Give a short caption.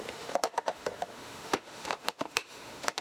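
A scissor jack being cranked down with faint clicks.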